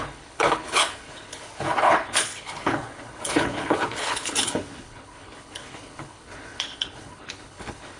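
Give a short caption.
Scattered hard clicks and light knocks from a ceramic ozone plate and its connector block being handled and set against a hard work surface.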